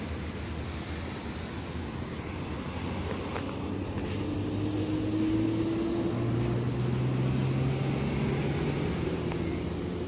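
GE C39-8 diesel-electric locomotive engines running, with the V16 engines throttling up about three and a half seconds in: the engine note rises in pitch and grows louder, then holds a steadier drone as they work under load.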